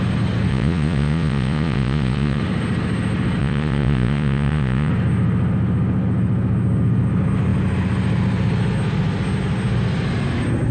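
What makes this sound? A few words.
boat engine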